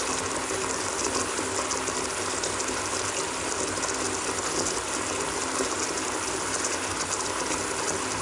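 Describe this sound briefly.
Water running steadily from the tap into a bathtub as it fills.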